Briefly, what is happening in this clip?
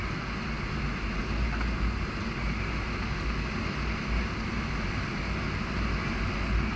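Motorcycle riding at steady speed on an open road, its engine and tyre noise under heavy wind rush on the microphone.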